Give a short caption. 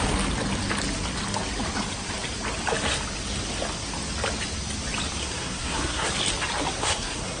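Pit bulls yipping, whimpering and barking excitedly in play.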